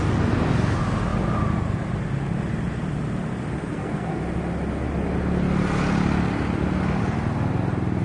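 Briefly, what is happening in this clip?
Single turboprop engine of a KAI KT-1 Woongbi trainer, a Pratt & Whitney PT6A, running as the aircraft taxis. A steady low drone that fades somewhat.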